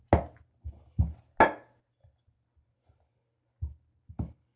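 Hands squeezing and mixing pie crust dough in a stainless steel bowl: short dull thumps, a few close together at first, a pause, then several more near the end.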